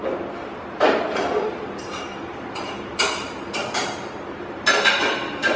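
Metal pots and pans being handled on a gas stove: a string of sharp knocks and clinks as a pan is set on the burner and utensils are picked up. Several of the knocks carry a short metallic ring.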